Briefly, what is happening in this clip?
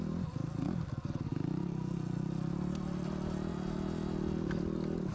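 Sur Ron electric dirt bike under way on an off-road trail, its motor and drivetrain running steadily with some clatter.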